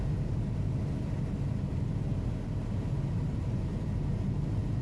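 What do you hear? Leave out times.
Helicopter cabin noise in flight: the rotor and engine make a loud, steady low drone, with a faint steady whine above it.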